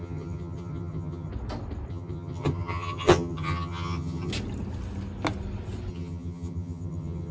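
A few sharp clicks and knocks from the plastic lid of a portable top-loading washing machine as it is opened and handled, the loudest about three seconds in, over a steady low hum.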